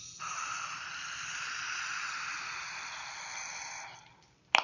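Carbon dioxide hissing out of a shaken can of Coca-Cola through the partly lifted pull tab, a steady hiss that fades and stops about four seconds in as the pressure escapes without the soda foaming over. A sharp click near the end.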